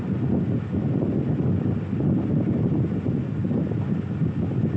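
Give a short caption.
A passenger train coach running at speed, its wheels on the rails making a steady low rumble.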